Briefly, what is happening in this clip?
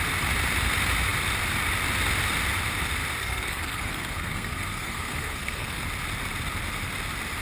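Piper Cub's engine and wind noise heard from inside the cockpit, fading as the power comes back.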